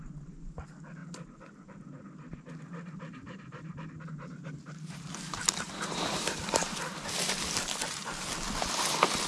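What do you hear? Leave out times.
German shorthaired pointer panting steadily.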